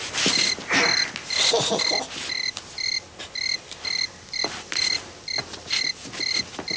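A cricket chirping in short, evenly spaced chirps, about two a second. Soft rustles and a few light knocks of movement come under it.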